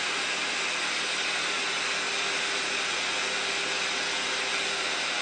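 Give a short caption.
Gas torch flame hissing steadily as it preheats the lip of a blown glass vessel.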